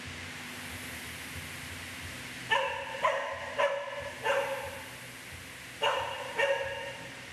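A dog barking: four quick barks about half a second apart starting about two seconds in, then two more near the end.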